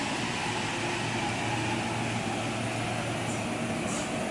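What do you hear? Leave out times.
Kintetsu 22600 series 'Ace' limited express electric train pulling into the platform and braking to a stop: a steady low hum and running noise.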